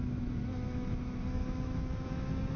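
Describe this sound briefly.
Sport motorcycle engine running hard on a race track, its note falling as the throttle rolls off and climbing again through the corners, with a few sudden steps in pitch at gear changes. A heavy rush of wind and road noise runs underneath.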